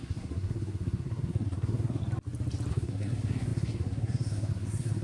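Low, steady rumble of a small engine running, with a quick pulsing in it, broken for an instant about two and a half seconds in.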